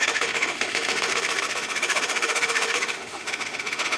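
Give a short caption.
DeWalt scroll saw running and its fine blade cutting through thin wood, a steady rapid buzzing rasp.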